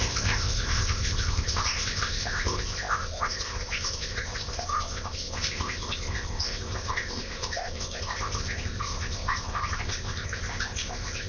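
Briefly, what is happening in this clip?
Aerated fish tank: air bubbling up through submerged airline tubes, a steady crackling gurgle of small bubbles breaking at the surface.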